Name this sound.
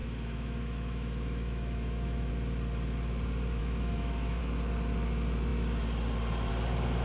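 tractor engine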